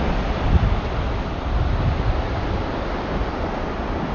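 Small waves breaking and washing up a sandy beach in a steady wash of surf, with wind rumbling on the microphone.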